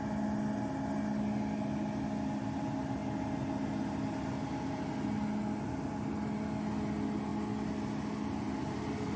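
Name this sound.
grape harvester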